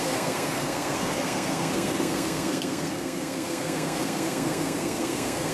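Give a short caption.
Glass bottle frosting production line machinery running.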